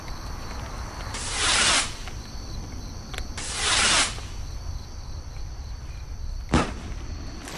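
Crickets chirring as a steady high background at night. Two swelling whooshes of noise come about one and a half and three and a half seconds in, then a single sharp crack about six and a half seconds in, and another whoosh near the end.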